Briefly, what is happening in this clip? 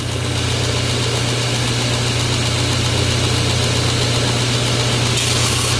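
Belt grinder running steadily with a low hum while a small wooden block is shaped on it.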